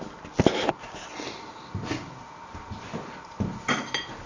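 A few knocks and clatters of someone moving about at a kitchen counter and handling a plate, with a short ringing clink of cutlery on the china plate near the end, over a faint steady tone.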